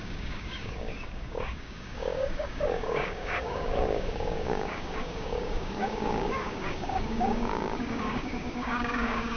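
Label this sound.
penguin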